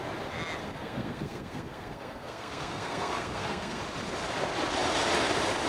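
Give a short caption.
Surf breaking on a sandy beach, a wash of noise that swells and fades in slow surges as each set of waves comes in.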